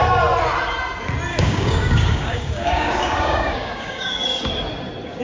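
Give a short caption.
Indoor volleyball rally.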